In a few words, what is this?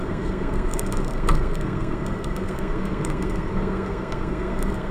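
handling wires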